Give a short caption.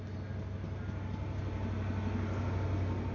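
InterCity 125 high-speed train running past, its Mark 3 coaches rumbling on the rails with a steady low hum.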